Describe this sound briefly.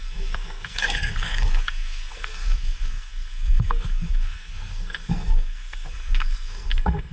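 Tall grass rustling and brushing against a body-worn camera as the wearer moves through it.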